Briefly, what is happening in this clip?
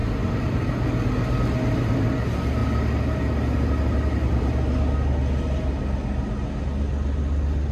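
Commuter train hauled by an EMD GL22 diesel-electric locomotive, running.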